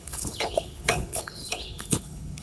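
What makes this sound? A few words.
footsteps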